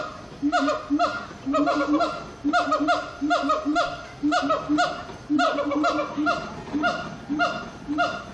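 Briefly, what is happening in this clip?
Siamang gibbons singing.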